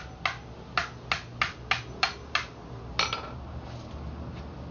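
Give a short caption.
Claw hammer striking the handle of a screwdriver to drive it through a coconut's shell for a vent hole.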